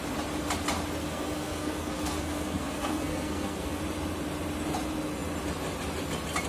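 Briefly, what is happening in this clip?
Komatsu D85ESS crawler bulldozer's diesel engine running steadily, with a few short, sharp clanks.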